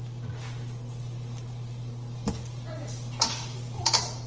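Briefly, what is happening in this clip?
A steady low hum with a handful of sharp clicks and knocks, typical of kitchen work.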